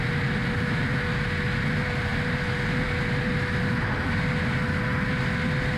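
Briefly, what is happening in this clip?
2012 Kawasaki ZX-6R inline-four with an M4 Tech 1 exhaust, heard at riding speed under heavy wind rush.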